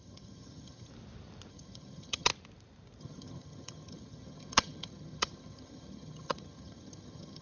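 Wood campfire of split logs burning with a steady low hiss, popping sharply a handful of times, loudest about two and four and a half seconds in.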